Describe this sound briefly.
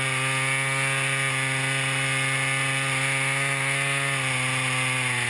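DLE 30cc single-cylinder two-stroke gas engine of an RC Beaver model, heard close up from on board in flight. It runs steadily at high throttle, drops in pitch in two steps as the throttle is eased back.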